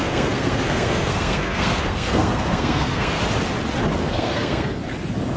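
Snowmobile running at speed over snow, its engine drone mixed with heavy wind buffeting on the microphone.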